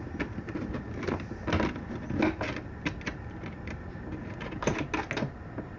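Irregular light clicks and taps of a nut and a tapered 3D-printed washer being fitted by hand onto the end of an M8 threaded rod through the wall of a clear plastic storage box, the sharpest click about two seconds in.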